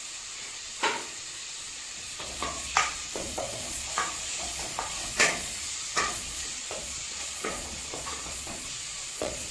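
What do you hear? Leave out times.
Wooden spoon stirring and knocking against pots on a gas cooker.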